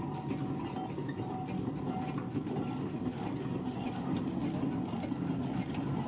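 Steam traction engine driving past, with a steady rapid clatter from its gearing and motion.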